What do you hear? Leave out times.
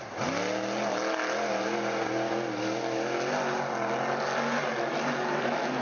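Dirt-track modified race car's V8 engine running hard on a lap.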